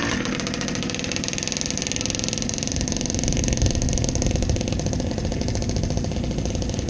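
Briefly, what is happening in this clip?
Dirt bike engines.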